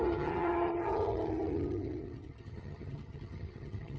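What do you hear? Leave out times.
Amtrak passenger train's locomotive air horn sounding two blasts.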